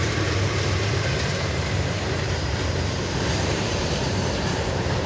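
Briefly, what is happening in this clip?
Freight train rolling across a concrete railway bridge: a steady loud rumble and clatter of the passing wagons.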